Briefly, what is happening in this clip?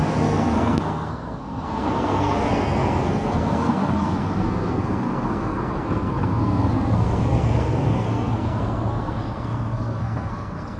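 Road traffic: several cars driving past one after another, each swelling and fading away.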